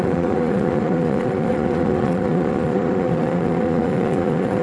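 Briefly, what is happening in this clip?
Airbus A310 cabin noise on approach: a steady rush of airflow with the steady hum of the turbofan engines, heard inside the cabin beside the wing.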